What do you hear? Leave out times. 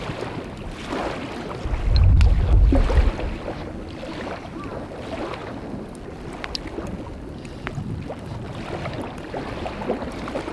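Lakeshore ambience: wind and small waves lapping on the gravel shore, with a few light knocks.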